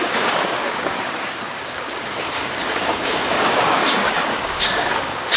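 Steady rushing background noise; near the end an African penguin begins its donkey-like braying call with two short rasping notes.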